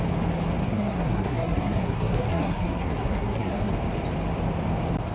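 Steady road and engine noise heard inside a 2018 Coachmen Leprechaun motorhome cruising at highway speed. A steady low drone runs under it and stops about five seconds in.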